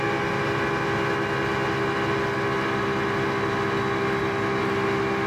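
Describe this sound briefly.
Speedboat's outboard engine running steadily, heard from inside the cabin as a loud drone with several steady tones.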